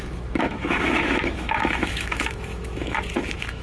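Small pieces of lump charcoal crackling and crunching as they are squeezed and crumbled by hand into biochar, with a sharp snap about half a second in and another near the end.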